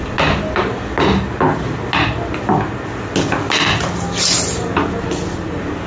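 Light knocks and taps of hands and tools on a hard worktop, about ten of them at an uneven pace, as fondant is cut and handled, with a brief rustle about four seconds in.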